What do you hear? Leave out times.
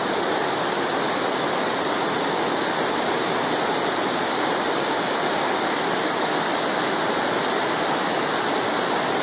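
Small rocky stream rushing over flat rock ledges in shallow cascades: a steady, even rush of water.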